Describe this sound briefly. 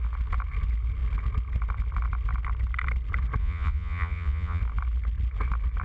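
Mountain bike riding over a rough dirt track, its rumble and rattles mixed with a steady low wind rush on the camera microphone.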